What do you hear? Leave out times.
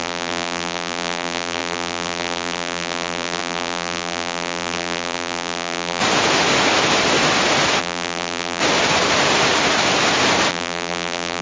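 A waterfall sheeting down a broad sloping rock face.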